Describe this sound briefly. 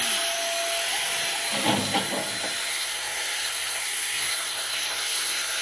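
Handheld electric paint spray gun running steadily, a motor whine with a hiss of air and atomised paint as it sprays.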